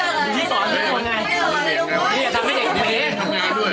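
Several people talking at once around a dinner table: continuous, overlapping conversational chatter.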